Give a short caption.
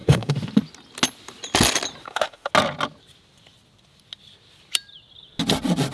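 Pieces of firewood knocking and clattering as they are handled and dropped.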